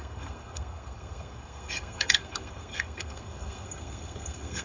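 Scattered light metallic clicks and clinks, a cluster of them about two to three seconds in, from an injector puller tool being worked on a tight direct fuel injector in a BMW M5 F10's twin-turbo V8, over a low steady hum.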